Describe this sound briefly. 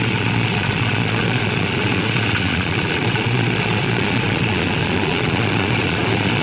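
Engine-driven rice threshing machine running steadily while rice stalks are fed into its spinning drum.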